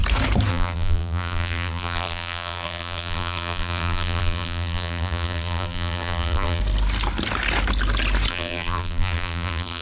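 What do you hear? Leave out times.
Wet sponges squeezed and squished by rubber-gloved hands in soapy water, water squelching and trickling out of them.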